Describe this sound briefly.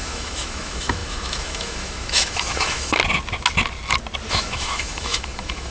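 Siamese kittens' claws scrabbling and tapping on a plywood box edge.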